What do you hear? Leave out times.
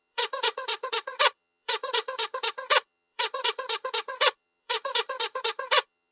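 Squeaky dog toy being squeezed over and over.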